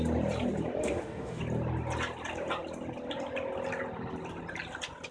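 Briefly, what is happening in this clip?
Water splashing and pouring from a small plastic mug into a plastic bucket of water.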